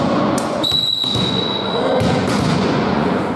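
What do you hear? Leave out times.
Volleyball game in an echoing gym: players' voices and thuds of the ball being hit.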